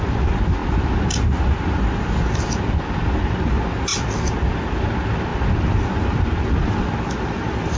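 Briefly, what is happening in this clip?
Qalam (cut calligraphy pen) nib scratching across paper in a handful of short, sharp strokes as ink letters are drawn, over a steady low background rumble.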